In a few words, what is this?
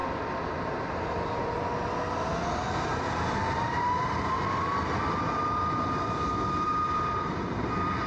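jet engine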